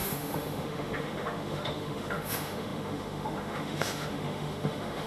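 French bulldog puppy snuffling close up, with a few short sniffs over a steady low hum.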